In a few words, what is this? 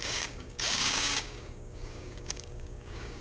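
impact driver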